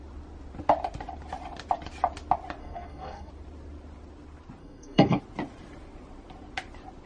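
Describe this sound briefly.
Soap-making cups and a spatula clinking and knocking against each other and the work surface as they are handled and set down.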